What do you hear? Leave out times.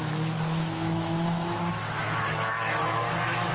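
Several racing cars' engines at high revs, their notes rising through the gears and falling as they pass.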